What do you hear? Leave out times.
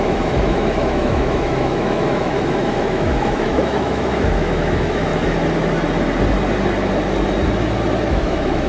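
Steady rushing of flowing water from a river and small waterfall, an even hiss with no breaks.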